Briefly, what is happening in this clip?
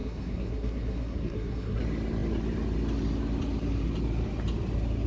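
Peterbilt semi truck's diesel engine idling steadily, a low, even rumble with a constant hum above it.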